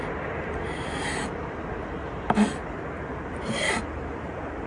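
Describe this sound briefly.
Knife slicing salted herring on a wooden cutting board.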